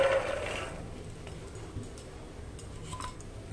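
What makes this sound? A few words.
blender jar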